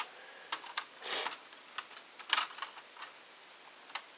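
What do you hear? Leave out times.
Irregular clicks and taps as fingers press ribbon cables and small connectors into a Dell Inspiron 1420 laptop's board and plastic chassis.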